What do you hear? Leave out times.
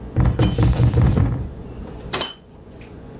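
Kitchen clatter of utensils and dishes being handled on a countertop: a few knocks.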